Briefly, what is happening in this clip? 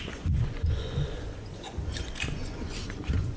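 Close-miked chewing and wet mouth sounds of two people eating rice and curry with their hands: many irregular short clicks mixed with soft low thumps.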